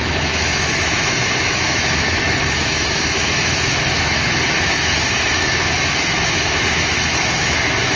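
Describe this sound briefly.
Helicopter turbine engine and rotor running loud and steady, a high whine over the rush of the rotor.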